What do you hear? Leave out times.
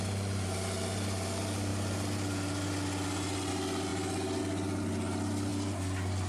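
Straight-piped six-cylinder diesel of a Claas Axion tractor running steadily under load while pulling a field cultivator.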